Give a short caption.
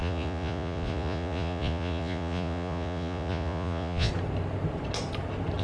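Soft clicks and taps of a large yellow sweet pepper being dipped into and scooped through cottage cheese and mustard on a plate, over a steady low hum. Three sharper clicks stand out.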